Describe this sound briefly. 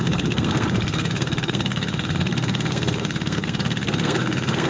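A small boat's outboard engine running steadily under way, noisy, with an even throb.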